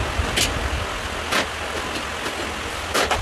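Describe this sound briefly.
Metal parts and tools being handled on the workbench while a plate is bolted into place.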